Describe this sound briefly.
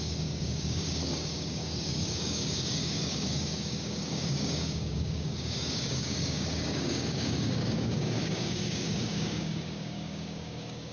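PDQ LaserWash 360 Plus touchless car wash spraying high-pressure water over the car, heard from inside the cabin, over a steady machine hum.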